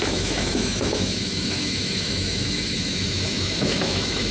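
A steady faint hiss, with a few light clicks and taps as plastic parts of the CPAP circuit are handled.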